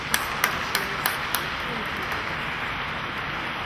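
Audience applause: sharp single claps about three a second at first, then a steady clatter of clapping.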